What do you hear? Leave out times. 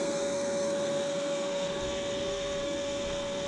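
Shop-style vacuum cleaner running steadily with a constant whine, supplying the suction for a homemade vacuum fluid extractor that draws engine oil from a generator's dipstick hole into a jar.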